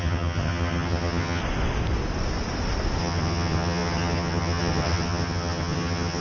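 Steady rush of whitewater in a river rapid, heard from a raft, with wind rumbling on the microphone.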